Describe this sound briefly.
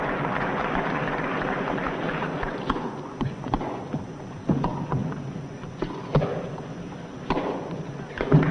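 A tennis rally.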